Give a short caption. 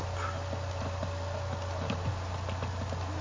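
A steady low electrical hum with a faint steady whine above it. A few soft computer-mouse clicks come through at irregular intervals as polygons are selected.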